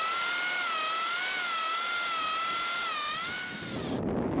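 Okuma Convector CV-45D line-counter reel whining as the kite pulls line off the spinning spool, the pitch wavering up and down with the pull. The whine stops about four seconds in and wind rushes on the microphone.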